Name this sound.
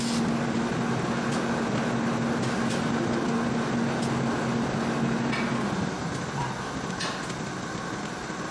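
assembly line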